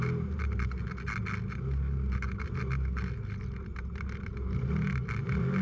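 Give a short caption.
Race UTV's engine heard from inside the cab, revving up and falling back over and over as the driver accelerates and lifts. Frequent sharp knocks and rattles come through as it runs over rough ground.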